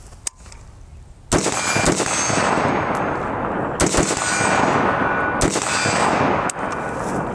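BCM 11.5-inch AR-15 short-barreled rifle fired unsuppressed through a Surefire WarComp muzzle device. About five loud single shots, a second or two apart, start about a second in, each followed by a long rolling echo.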